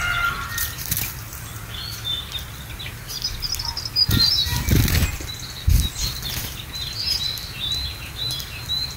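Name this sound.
bird wings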